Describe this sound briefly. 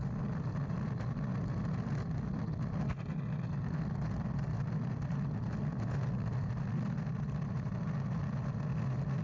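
Urethane wheels of a Sector 9 Sidewinder longboard rolling and carving on asphalt, heard up close from the board: a steady, loud, low rumble with a few faint clicks from the road surface.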